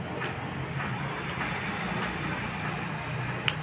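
Scissors snipping hair a few times at uneven intervals, the loudest snip near the end, over a steady low background hum.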